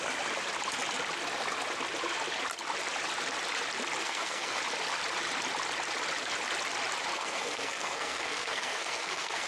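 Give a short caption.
Steady rushing of flowing water.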